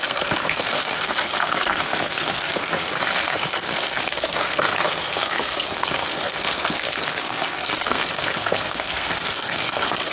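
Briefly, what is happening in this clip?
Chicken wings deep-frying in hot oil: a steady sizzle full of fine crackling pops.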